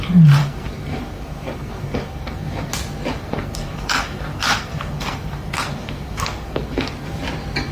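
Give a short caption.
Close chewing of a mouthful of fresh leafy greens wrapped around a fish salad.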